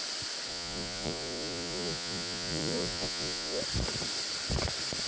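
Steady rushing hiss of water flowing through the Neglinka river's underground collector tunnel, with irregular thuds and splashes of footsteps wading along the wet tunnel floor and faint wavering voices about half a second in.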